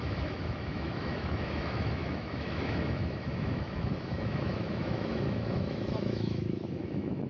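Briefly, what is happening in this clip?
Steady rumble of vehicle engines and road noise from passing traffic, mixed with wind buffeting the microphone.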